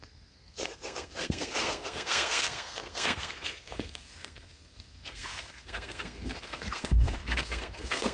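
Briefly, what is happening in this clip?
Irregular rustling and rubbing with scattered soft thumps.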